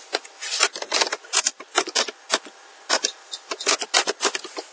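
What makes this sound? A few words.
computer keyboard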